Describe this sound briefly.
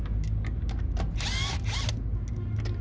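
Cordless impact wrench spinning wheel lug nuts off in three short bursts.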